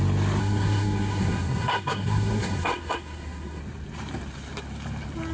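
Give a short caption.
Off-road 4x4 engines running hard under load while a Toyota SUV is towed out of deep mud on a tow strap.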